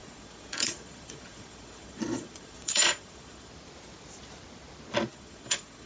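Scattered sharp clicks and taps of hard plastic model-kit parts being handled and fitted together, five in all, the loudest about three seconds in.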